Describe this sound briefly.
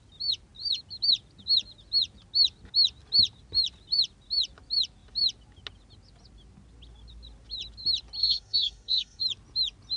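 Silver Laced Wyandotte chicks peeping.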